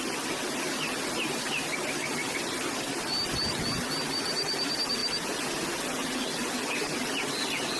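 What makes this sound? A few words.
stream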